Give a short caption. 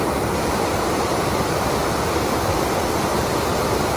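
Creek water pouring over a rocky stone spillway below a culvert bridge in a heavy snowmelt-season flow: a steady, full rushing of falling and churning water.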